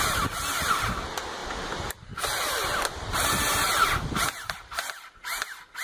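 Power drill driving a small screw into PVC tube, run in bursts with its pitch rising and falling as the trigger is eased. There are two longer runs with a short break between them, then a few short spurts as the screw seats.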